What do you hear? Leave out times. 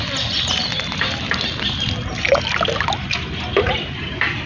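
Birds chirping, with repeated quick descending whistled calls, over a steady hiss of water being sprinkled onto garden plants.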